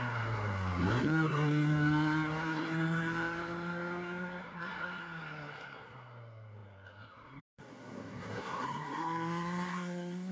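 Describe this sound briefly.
A BMW E46 rally car's engine, revved hard and run up through the gears, its pitch climbing and dropping sharply with each gear change and lift.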